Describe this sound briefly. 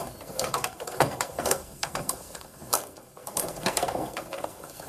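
Stiga rod table hockey game in play: a fast, irregular clatter of clicks and knocks as the control rods are pushed, pulled and spun, turning the plastic players against the puck.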